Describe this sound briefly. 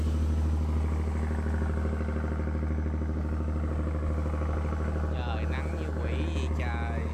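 Fishing boat's engine running steadily under way, a deep, even drone that doesn't change speed.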